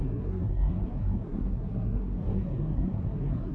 Vila Franca de Xira, Portugal - tube resonance
recorded with the microphone inside a ventilation tube while the train passes by. Recorder: M-Audio Microtrack + Canford Audio stereo preamp + hypercardioid AKG blue line mic.
8 April